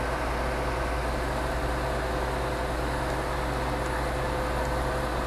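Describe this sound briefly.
Steady low machinery hum with a thin steady whine, from the powered-up CNC bridge saw with its blade stopped.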